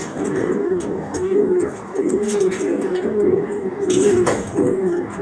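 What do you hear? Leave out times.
Male Gorguero pouter pigeon cooing in a long run of short, rolling coos, one after another: the courtship call he gives when seeking a female.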